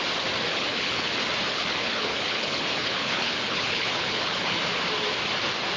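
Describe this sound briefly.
Heavy typhoon rain pouring down in a steady, loud hiss, with water running off the edges of corrugated roofs.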